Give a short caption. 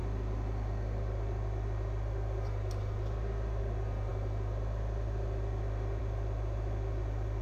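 Broderson IC-35 carry deck crane's engine running at a steady speed with a constant hum, powering the crane's hydraulics.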